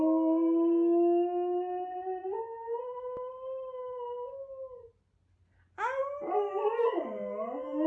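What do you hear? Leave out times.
Dog howling.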